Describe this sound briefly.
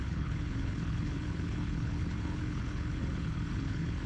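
2022 BMW S 1000 R's inline-four engine running at a steady pitch, with no revving or gear changes.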